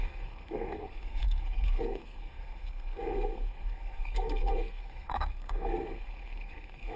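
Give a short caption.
A downhill mountain bike rolling down a dirt trail, heard from a helmet camera.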